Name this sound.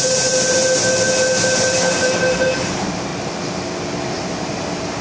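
train door alarm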